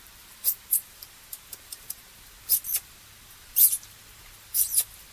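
A dog rummaging with its head in a bush: short, scattered rustles and crackles of leaves and twigs, the loudest a little past the middle.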